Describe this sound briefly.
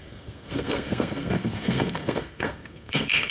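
Handling noise from art supplies: sharp clicks and knocks of small hard objects such as markers and caps on a tiled floor, with rustling in between.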